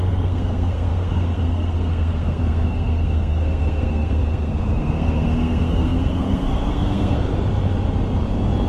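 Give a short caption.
Triumph Tiger 800's three-cylinder engine under way.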